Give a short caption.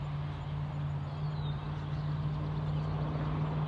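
Steady low hum of a running motor.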